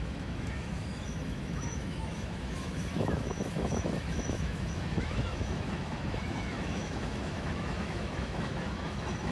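Union Pacific freight train of covered hopper cars rolling past: a steady low rumble of steel wheels on rail, with a run of clacks over rail joints about two and a half to four and a half seconds in.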